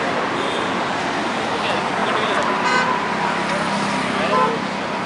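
Steady roadway traffic noise, with a vehicle horn sounding briefly about halfway through.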